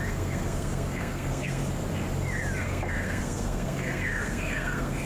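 Birds calling: several short whistled notes, each sliding downward, repeated from about one and a half seconds in, over a faint steady high insect drone.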